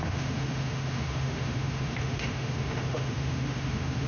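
Thin slices of pork sizzling steadily in hot oil in a frying pan, with a few small pops and spits.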